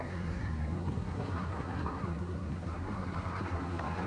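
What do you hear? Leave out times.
A boat engine running at a steady low hum, with a few faint ticks over it.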